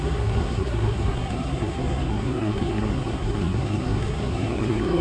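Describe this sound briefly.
Candy 133 washing machine spinning.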